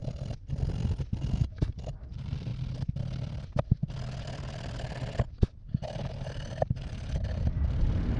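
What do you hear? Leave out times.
Power drill spinning a wire wheel against a metal part, a loud steady whine with a hiss.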